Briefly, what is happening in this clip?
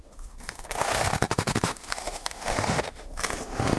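Biting and chewing a block of refrozen ice coated in matcha powder: dense, crackling crunches.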